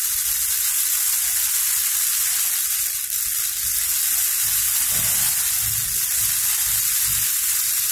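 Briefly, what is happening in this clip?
Uncooked rice grains poured from a plastic cup into a plastic bottle.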